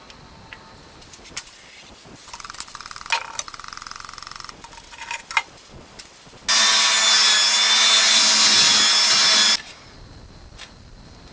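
Fuel level sender's float slid along its guide rods with a dry, fine scraping rasp and a sharp click; the float is not yet moving freely. Then an aerosol cleaner can sprays in a steady hiss for about three seconds and cuts off.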